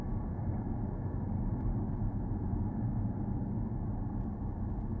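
Steady tyre and road noise inside the cabin of a Tesla Model X Plaid driving on city streets.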